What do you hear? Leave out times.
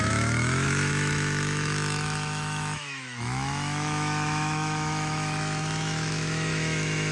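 Mitsubishi TB33 two-stroke brush cutter engine opened up.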